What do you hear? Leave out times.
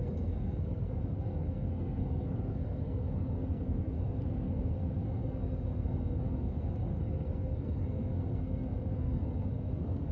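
Cabin noise inside an Airbus A320neo airliner on approach: a loud, steady rumble of airflow and engine, with an even low hum from its CFM LEAP-1A engines.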